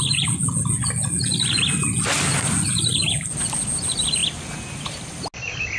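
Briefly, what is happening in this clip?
Outdoor insect ambience: a steady high shrill from insects.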